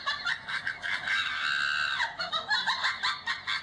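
Shrill, rapid cackling laughter in quick honking bursts, thin and tinny, with one longer held squeal about midway.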